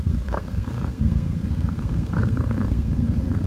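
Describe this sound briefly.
Nine-month-old Ragdoll cat purring steadily and softly as it settles down to rest.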